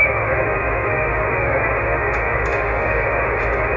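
Steady static hiss from a KiwiSDR web receiver's AM audio on the 11-meter band at 26.765 MHz, with no station audible through the noise. A short high beep sounds at the very start, and a few faint clicks come about halfway through.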